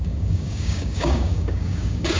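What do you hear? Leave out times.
Plastic clicks and knocks from an Arno table fan being taken apart by hand, its grille and three-bladed blade handled and pulled off.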